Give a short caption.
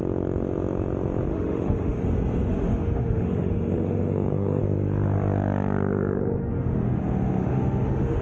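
Motorcycle engine running while being ridden at road speed, its pitch rising and falling repeatedly with the throttle and gear changes.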